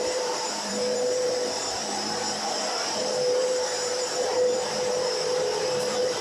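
Upright vacuum cleaner running on a hardwood floor, a steady rush of air with a high whine; a lower hum comes and goes as it is pushed back and forth.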